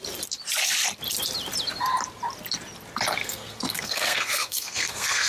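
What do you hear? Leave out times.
Short scattered rubbing and splashing sounds from a hand wiping water over a wet oak slab.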